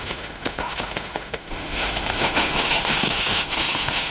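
Running footsteps crunching through dry fallen leaves, a quick run of crackling steps that gets denser and louder in the second half.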